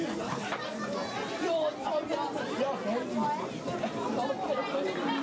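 Indistinct chatter of several spectators' voices talking over one another at a steady level, with no single voice standing out.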